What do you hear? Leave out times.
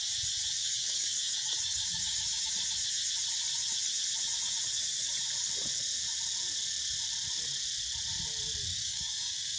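Steady, dense shrill chorus of insects.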